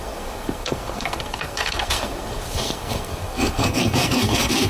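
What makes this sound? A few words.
hand saw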